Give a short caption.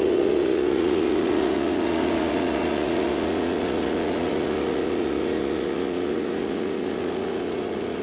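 The Rite 750 Earthquake tractor's Detroit Diesel 12V92 two-stroke V12 running steadily under way, heard from on the tractor.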